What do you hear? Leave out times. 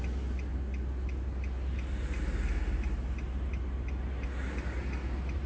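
Road noise inside a moving car, picked up by its drive recorder: a steady low rumble.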